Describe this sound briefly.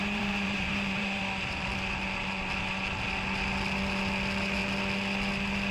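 1991 Kookaburra Formula Ford 1600's four-cylinder Ford Kent engine, heard onboard, running hard at high revs over a steady hiss.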